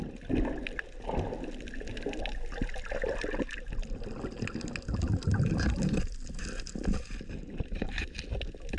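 Water sloshing and gurgling around a swimming diver, with scattered small clicks.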